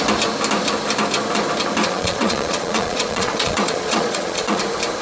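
Pizza oven used for reflow soldering, ticking faintly and irregularly, several clicks a second, as it heats up through the reflow ramp.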